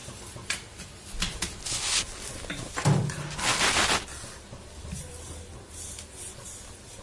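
Kitchen handling noises as folded dough is flipped and a wooden rolling pin is taken up and rolled over it on the counter: a few light knocks, the loudest about halfway through, then a faint rolling rumble.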